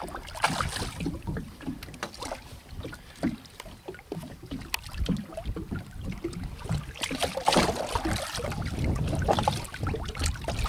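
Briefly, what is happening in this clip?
A hooked golden dorado splashing at the side of a boat as it is landed by hand, in scattered bursts of thrashing water.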